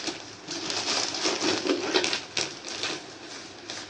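Plastic bag of salt crinkling and rustling as it is handled and shaken over a stone mortar, with a run of irregular quick clicks.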